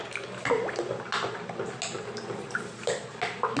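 Thin homemade liquid detergent, made from leftover soap, sloshing in a plastic basin as it is stirred with a long plastic stirrer, with irregular small splashes and clicks.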